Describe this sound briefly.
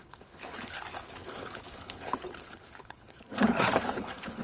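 Loose soil crumbling and crunching as a rusted, buried German powder container is worked free, lifted out of its hole and set down on the grass.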